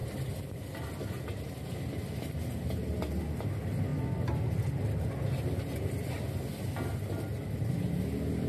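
Egg sizzling in hot oil in a steel wok while a metal spatula scrapes and taps the pan as the egg is broken up and stirred, with a few sharp clicks. A gas wok burner runs underneath as a steady low rumble.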